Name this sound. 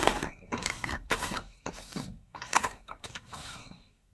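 treat packet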